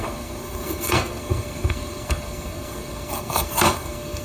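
Kitchen knife slicing a green bell pepper into rings on a plastic cutting board: two sharp taps of the blade meeting the board, about a second in and near the end, with a few fainter taps between.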